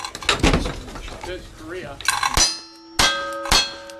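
Four revolver shots about 0.6 s apart, each followed by the ringing clang of a struck steel target, after a clatter in the first second.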